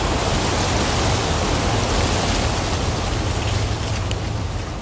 Kings, Subd. B, NS, Canada - Wind in maize, crows and a long approaching tractor
Wind blows though a field of maize waiting to be harvested. The cobs are heavy. Crows call. Passing vehicles are separate events here and there is time to hear the tractor droning up the hill. As it crests the angle to its trailer changes and allows more freedom for clanking and banging.
Canning, NS, Canada